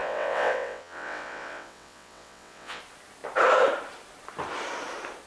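A woman breathing hard from exercise: several rough breaths, the loudest a sharp, forceful exhale about three and a half seconds in.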